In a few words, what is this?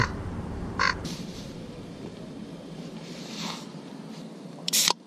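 crow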